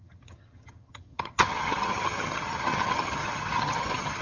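A few light clicks, then about one and a half seconds in an electric hand mixer switches on suddenly and runs steadily with a constant motor whine. Its wire beaters are whisking cake batter in a metal bowl.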